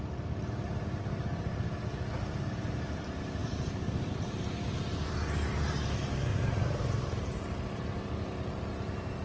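A boat's engine running steadily at a constant speed, with a low rumble, growing briefly louder about five and a half seconds in.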